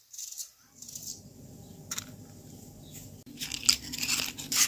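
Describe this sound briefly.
A knife cutting an onion, with a few sharp clicks of the blade against the pan.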